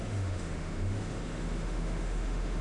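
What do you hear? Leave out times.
Scania K230IB bus with its Scania DC9 230 hp diesel engine running under way, the engine note swelling and easing as it pulls.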